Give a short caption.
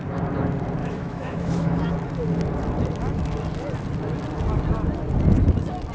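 Indistinct voices of children and adults calling across an outdoor football pitch.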